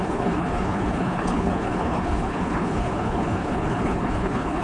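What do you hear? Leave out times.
Steady background noise of the recording room: an even hiss and rumble with a faint constant hum, and a few faint clicks.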